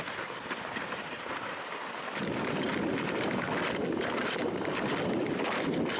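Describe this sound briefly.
Sled runners sliding fast over packed snow, a steady scraping hiss with wind on the microphone.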